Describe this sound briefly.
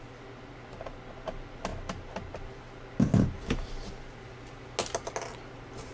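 Small clicks and taps of a Phillips screwdriver and screws being worked on the plastic underside of a laptop.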